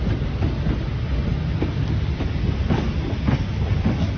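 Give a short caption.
Vintage railway passenger carriages rolling past at close range: a steady low rumble with irregular clicks and clacks as the wheels run over the rail joints.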